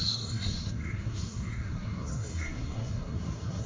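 Wild birds calling: a run of short, clear notes about twice a second, higher-pitched at first and lower from about half a second in, over a steady low rumble.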